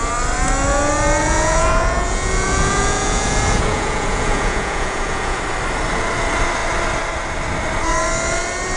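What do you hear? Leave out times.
Talaria Sting electric motorbike's motor, run by a GLE BAC8000 controller, whining under hard acceleration.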